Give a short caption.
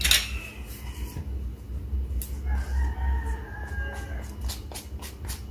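A silicone spatula scrapes and taps inside a stainless steel mixing bowl, mixing eggs into creamed butter and sugar, with scattered sharp clicks.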